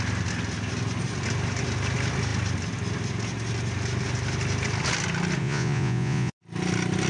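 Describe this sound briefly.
Small engine of an open motor rickshaw running steadily while riding, its note shifting a couple of times as the speed changes.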